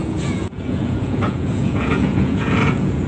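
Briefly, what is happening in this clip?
Passenger train coach running along the track, a steady rumble heard from inside the carriage, with a few sharp clacks from the wheels.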